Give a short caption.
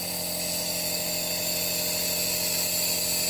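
A few light clicks of plastic nebulizer parts being fitted together.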